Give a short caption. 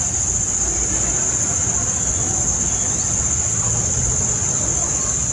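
Crickets trilling steadily at a high pitch, over a low hum.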